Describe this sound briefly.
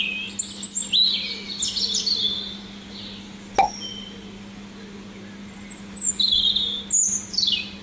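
Small birds chirping and twittering in short bursts.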